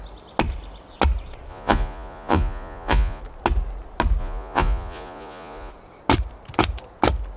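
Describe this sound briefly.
Hatchet blows chopping into a wooden pole braced against a log, hewing it down.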